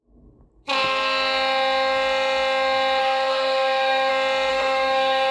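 Goal horn sounding: a loud, steady, many-toned horn blast that starts suddenly about half a second in and holds without a break.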